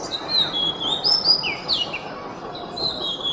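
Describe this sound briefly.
Oriental magpie-robin (kacer) singing: a continuous run of varied, clear whistled phrases, with short rapid trills mixed in now and then.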